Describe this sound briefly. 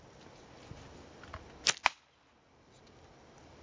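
A homemade slingshot with rubber bands being shot.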